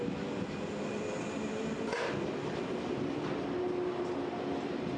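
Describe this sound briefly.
JR 115-series electric train pulling out and passing close by.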